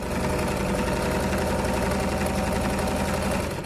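A sewing machine running fast and steady, a rapid even stitching rhythm that starts abruptly and fades out just before the end.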